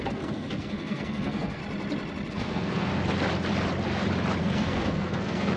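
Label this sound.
outboard motor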